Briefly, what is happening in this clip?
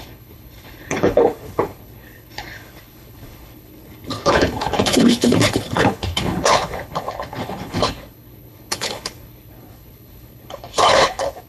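Kitchen clatter: pots, pans and utensils knocked and set down in several bursts.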